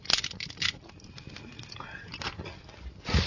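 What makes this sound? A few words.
fire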